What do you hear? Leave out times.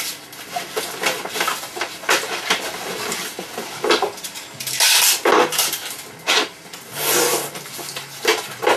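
Hard objects being handled.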